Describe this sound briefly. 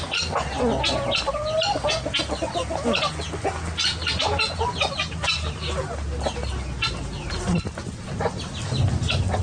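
A flock of hens clucking while they feed, with many quick clicks of beaks pecking at the ground.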